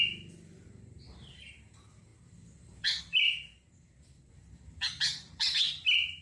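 Sooty-headed bulbul (kutilang) calling in short, sharp chirps: a couple of notes at the start, a couple more about two and a half seconds in, then a quicker run of about five notes around four and a half to five and a half seconds in.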